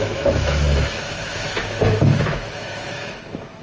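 Handling noise of a phone being repositioned on its makeshift stand: a few light knocks and rubbing, the loudest pair about two seconds in.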